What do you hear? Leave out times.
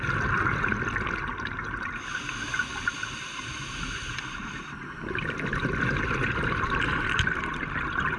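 Scuba diver breathing underwater through a regulator.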